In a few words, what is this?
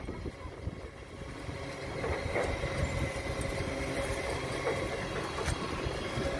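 garbage truck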